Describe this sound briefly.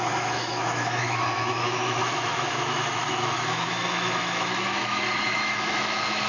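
KitchenAid Artisan stand mixer running, its wire whisk beating egg whites.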